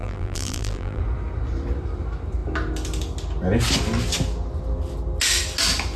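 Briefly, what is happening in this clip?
Torque wrench working the last cylinder-head bolt of a BMW M52 engine up to 85 ft-lb: a few scattered metallic clicks over a low hum.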